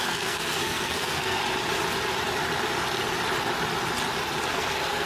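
Onion, tomatoes and zucchini frying in an Instant Pot's stainless inner pot on sauté: a steady sizzling hiss with small crackles. A single sharp click near the end.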